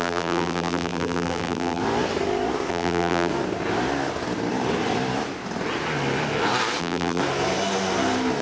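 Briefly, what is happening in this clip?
Enduro dirt bike engine revving up and down over and over as the rider works the throttle along a wooded trail.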